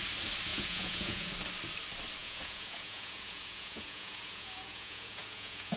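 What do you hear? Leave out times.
Brussels sprouts with bacon and butter sizzling in a stainless steel skillet as the butter melts in.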